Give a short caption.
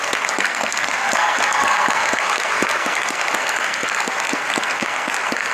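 Audience applauding: a dense stream of many people's claps that holds steady.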